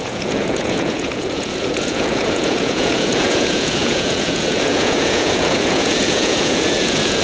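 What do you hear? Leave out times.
Skis running through deep powder snow, with wind rushing over the camera's microphone as a steady hiss.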